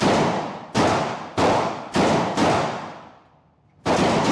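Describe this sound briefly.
Springfield XDM 4.5 10mm pistol being fired repeatedly, with shots in quick strings of two to five and short pauses between strings. Each shot rings on in the echo of an indoor range.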